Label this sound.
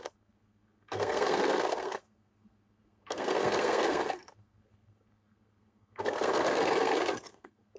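sewing machine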